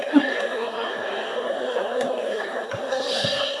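Steam iron hissing steadily as it puts out a lot of steam to press wool fabric, with a short louder burst at the start; the hiss fades away near the end.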